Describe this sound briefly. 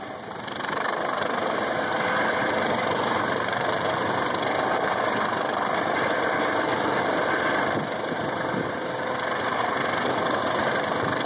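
Helicopter hovering close by: a loud, steady rotor and engine noise that dips briefly a few times.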